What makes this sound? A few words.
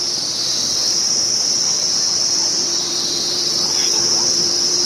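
insects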